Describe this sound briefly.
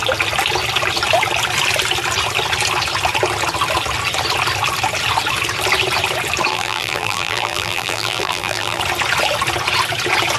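Water trickling and splashing steadily into a small fish pond, a continuous patter of falling water with no pause.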